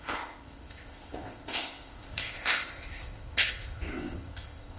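Metal forks and spoons clinking and scraping on ceramic plates as people eat, with several sharp clinks and a low rumble in the second half.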